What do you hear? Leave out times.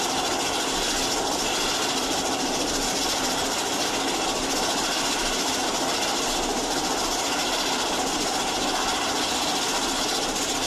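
Steam locomotive running, a steady noisy hiss and rumble of the engine at work.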